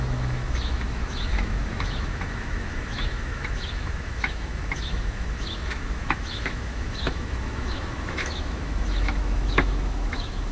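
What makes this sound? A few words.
sparrow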